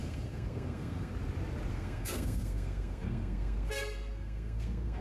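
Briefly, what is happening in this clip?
Heavy diesel buses and trucks running at idle and creeping forward in a boarding queue, a steady low engine rumble.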